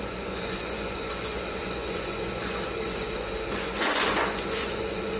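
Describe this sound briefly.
A steady hum runs throughout, broken by a few sharp metal clinks of hand tools on the small ATV engine's starter parts.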